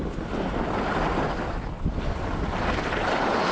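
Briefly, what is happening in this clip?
K2 alpine skis carving turns on hard-packed groomed snow.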